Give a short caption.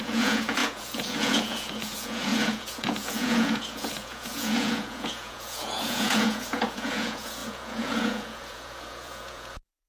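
Sewer inspection camera's push cable being pulled back out of the drain line.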